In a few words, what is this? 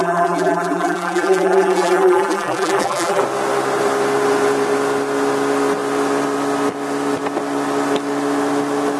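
outboard motor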